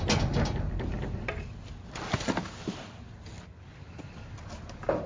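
A long reach pole knocking and scraping inside an empty steel dumpster: a loud knock at the start whose low boom dies away over about two seconds, a short two-note squeak just after it, and a few light clicks later on.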